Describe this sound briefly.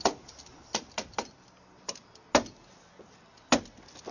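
Irregular series of sharp clicks and knocks, about a dozen, from hand-tool work fastening and fitting Trex RainEscape plastic drainage membrane over deck joists.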